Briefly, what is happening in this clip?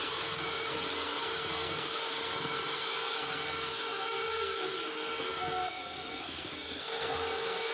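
Electric hand mixer running steadily, its beaters whisking egg yolks and sugar in a plastic bowl.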